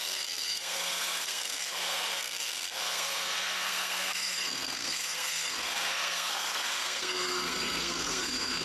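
Angle grinder running steadily with a hiss and a motor hum, grinding the edge off a steel chain-link fence hinge held in a vise. The hum shifts about five seconds in and again a couple of seconds later as the load on the disc changes.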